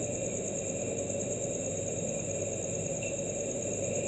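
Steady background noise: a low, even hiss with a thin, continuous high-pitched whine over it.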